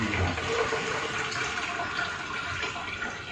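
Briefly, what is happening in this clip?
Blended ginger juice and pulp being poured from a blender jug through a plastic sieve into a jug, a steady trickling splash of liquid.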